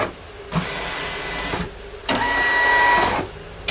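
Brother Skitch embroidery machine doing a trial run, its motors moving the embroidery hoop around the design area without stitching. It makes a whirring with a steady high whine, in runs of about a second with short pauses between.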